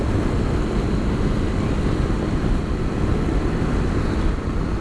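Steady wind rush and turbulence on the rider's microphone while riding a Honda ST1100 Pan-European motorcycle at road speed, with the steady hum of its V4 engine underneath.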